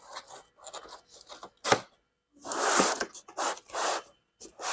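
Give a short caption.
Laptop packaging being handled.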